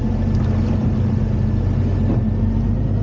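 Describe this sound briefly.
Motor boat engine running steadily at cruising speed, a low drone over the rush of water along the hull.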